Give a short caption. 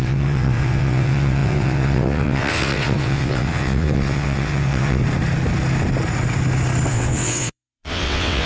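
Steady engine and road noise from inside a moving vehicle driving close behind an intercity coach. After a sudden cut, heavy diesel traffic passing close by.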